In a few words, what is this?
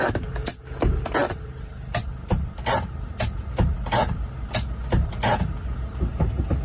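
truck engine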